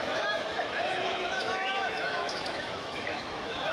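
Men's voices calling out across a football pitch, with thuds of a football being kicked in play.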